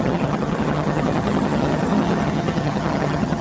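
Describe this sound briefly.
Formation of UH-1 Huey helicopters flying low: a fast, even rotor beat with a steady engine drone, growing slightly louder.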